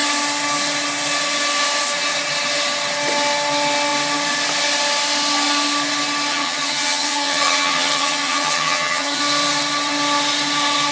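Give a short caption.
CNC router spindle running steadily with a constant whine as it cuts grooves into a large sheet of wood board.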